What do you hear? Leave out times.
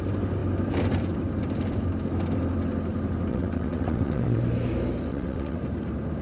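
Motor vehicle engine running at road speed, heard from inside the cab, with steady tyre and road noise.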